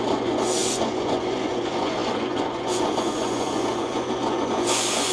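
Drill press motor running steadily with an endmill milling a pocket in a pine block, broken by short blasts of compressed air from a blow gun clearing the sawdust: a brief one about two-thirds of a second in, another about three seconds in, and a longer one near the end.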